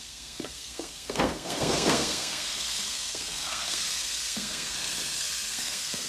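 A few soft knocks, then a louder burst about one and a half seconds in, and then a steady hiss of vapour pouring out of an opened commercial kitchen compartment.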